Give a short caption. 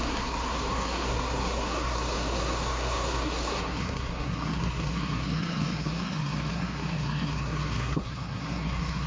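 Small engine of a pressure washer running steadily.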